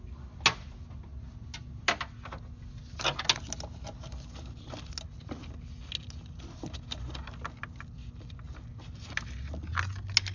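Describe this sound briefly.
Fuel pressure test gauge's hose and Schrader valve adapter being handled and fitted onto the fuel rail's Schrader valve by hand: scattered small metallic clicks and clinks, about a dozen, over a steady low hum.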